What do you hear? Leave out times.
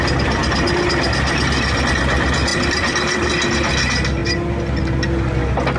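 Excavator running while its screening bucket is shaken, so soil and stones rattle against the bucket's steel grid as the dirt sifts through.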